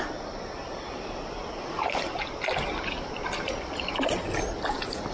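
A small smallmouth bass on the line splashing and thrashing at the water surface as it is reeled in: a few short splashes, the loudest about two seconds in and again about four seconds in.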